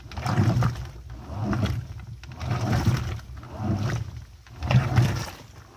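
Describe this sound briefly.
Electrolux LDD16 top-loading washing machine agitating at its extra-low water level.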